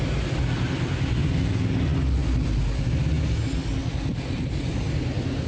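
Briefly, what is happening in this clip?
Street traffic: cars running past in a continuous low rumble.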